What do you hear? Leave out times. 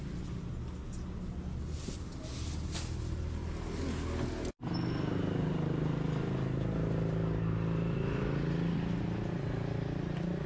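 Motor vehicle engine noise, a steady low drone.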